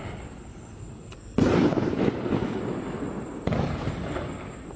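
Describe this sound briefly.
A 2.5-inch, 9-shot consumer firework cake (Raccoon Fireworks Supreme Power) firing shot after shot.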